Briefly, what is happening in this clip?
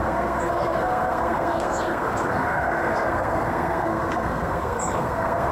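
Rural outdoor ambience: birds chirping on and off.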